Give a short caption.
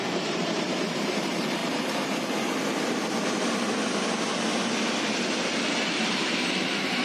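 Airbus A380's four turbofan engines on final approach, a steady jet rumble with a faint falling whine, growing louder as the airliner comes in low and passes overhead.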